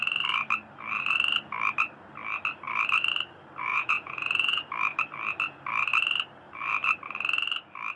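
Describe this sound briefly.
Frogs calling.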